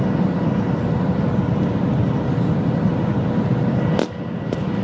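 Shanghai Maglev train cabin at high speed: a steady low rushing noise with a faint steady hum. About four seconds in there is a single sharp click, and the noise dips for a moment after it.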